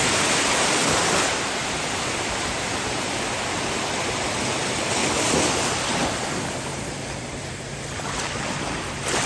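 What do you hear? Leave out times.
Ocean surf: small waves breaking and washing up the beach.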